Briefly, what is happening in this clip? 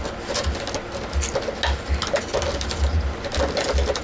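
Irregular sharp clicks and light rustles of hard plastic being handled, with dull low knocks, as a Nendoroid's clear plastic stand is taken off and out of its packaging.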